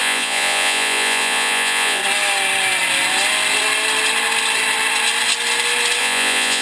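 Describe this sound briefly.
Peugeot 208 R2 rally car's 1.6-litre four-cylinder engine heard from inside the cabin, revving hard at full stage pace: the pitch climbs and drops sharply at each gear change, again and again, with deeper dips where it brakes and downshifts. Gravel and tyre noise runs underneath.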